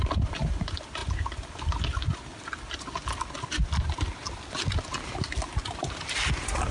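Hooves of a string of pack mules and horses clip-clopping irregularly on a rocky trail, over a low uneven rumble of wind on the microphone, with one louder knock near the end.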